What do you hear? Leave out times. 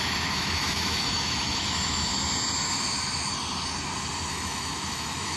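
Boeing CH-47 Chinook's turbine engine spooling up at start.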